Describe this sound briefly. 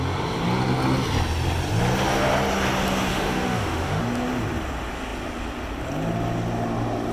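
Jet ski engines running out on the water, a steady drone whose pitch rises and falls again and again as the riders throttle up and back off through their turns.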